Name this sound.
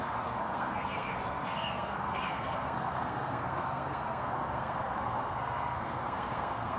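outdoor ambience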